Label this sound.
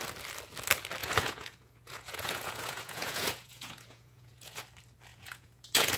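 plastic bag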